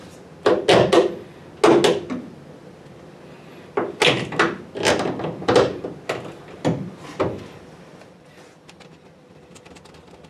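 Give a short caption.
Irregular clicks, clunks and rattles of a chrome tail light bezel and lens assembly knocking against the car's sheet-metal rear panel as it is worked by hand into a snug-fitting opening.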